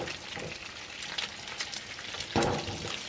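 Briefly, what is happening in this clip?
Eggs frying in hot oil in a metal wok, a steady sizzle.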